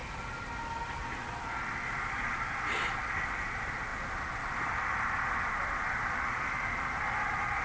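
Ice hockey game sound at rink level: a steady wash of arena noise from crowd and skating that swells a little about one and a half seconds in, with one sharp knock about two and a half seconds in.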